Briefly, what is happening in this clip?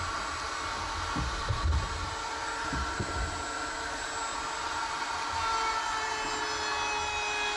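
Power drill with a Phillips bit driving a screw into a light strip's support strip. A run of about six sharp knocks.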